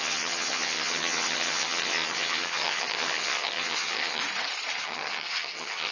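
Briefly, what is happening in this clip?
Heavy rain mixed with hailstones pelting down steadily.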